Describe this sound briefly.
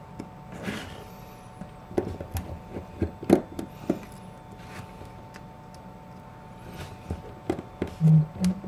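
Scattered light clicks and taps of a small precision screwdriver working on the phone's metal home-button bracket as its two tiny screws are taken out.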